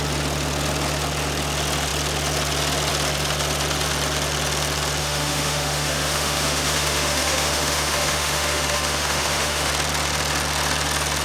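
John Deere 1025R subcompact tractor's three-cylinder diesel running steadily under load, driving a sickle bar mower whose reciprocating knife clatters as it cuts standing grass.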